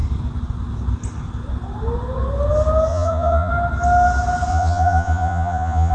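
Federal Signal 2001-130 outdoor warning siren winding up about one and a half seconds in: its tone rises in pitch, then levels off and holds steady. It is sounding for the county's routine scheduled siren test.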